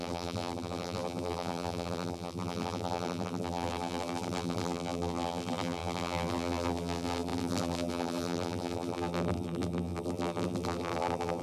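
EGO 52-inch battery-powered riding mower cutting tall, wet grass: its electric triple-blade deck running at full speed with a steady hum. Partway through, a tone rises and falls briefly.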